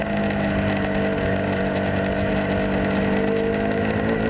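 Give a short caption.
Motorbike engine running while riding, its pitch rising and falling with the throttle.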